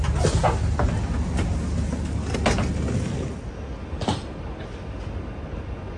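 Footsteps and scattered knocks from passengers and their bags going down the stairs and out of a double-deck TGV carriage, over the train's steady low rumble. About three and a half seconds in this gives way to quieter railway platform background with a single click.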